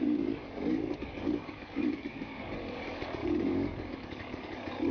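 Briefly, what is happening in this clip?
Dirt bike engine revving up and down in repeated short bursts of throttle, with knocks and clatter from the bike over rough ground.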